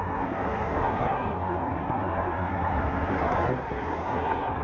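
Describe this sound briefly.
Road traffic rushing past.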